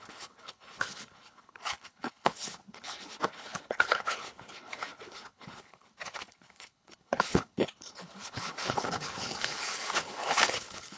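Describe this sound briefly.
Small cardboard gift box being handled and opened: scattered clicks, taps and scrapes of card.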